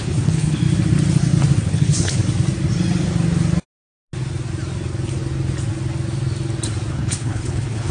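Steady low hum of a running engine, with a few faint sharp clicks. The sound cuts out for about half a second roughly three and a half seconds in.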